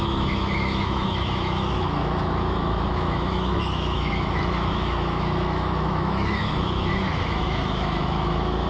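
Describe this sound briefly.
Go-kart heard onboard while lapping an indoor track at speed: a steady loud motor and rushing noise.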